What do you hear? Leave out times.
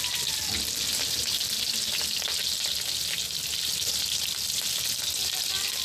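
Cubes of pork fat sizzling in a metal wok as their fat renders out.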